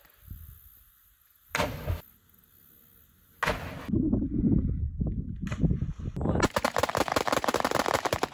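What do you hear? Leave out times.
Airsoft rifles firing on full auto.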